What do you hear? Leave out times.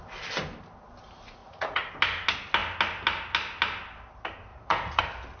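Metal parts and tools knocking and clinking on a steel workbench during a transmission teardown.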